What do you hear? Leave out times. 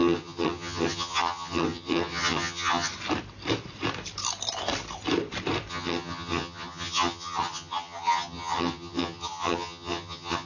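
Hard ice cubes being bitten and chewed, a continuous run of sharp, irregular cracks and crunches, one bite after another.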